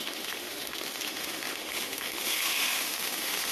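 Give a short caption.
Thin-sliced potatoes shallow-frying in hot oil in a small camping frying pan, making homemade crisps: a steady sizzle dotted with many small crackles and pops.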